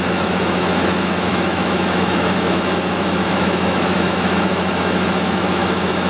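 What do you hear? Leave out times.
12 kV neon sign transformer energised, driving a high-voltage arc: a steady mains hum with an even hiss of arcing over it.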